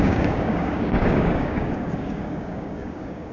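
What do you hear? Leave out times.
Daytime fireworks going off in a dense, rapid barrage of bangs and bursts with a few heavier booms among them.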